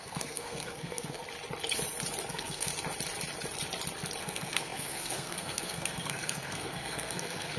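Sabudana (sago) fritter batter frying in hot oil in a kadai: a crackling sizzle that begins as the batter is dropped in and gets louder about one and a half seconds in as more pieces go into the oil.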